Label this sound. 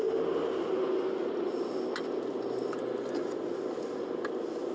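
traffic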